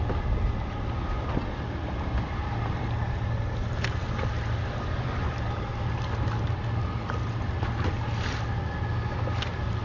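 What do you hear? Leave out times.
A boat engine running steadily, with wind buffeting the microphone and water washing against the hull.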